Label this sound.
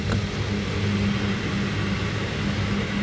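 electric train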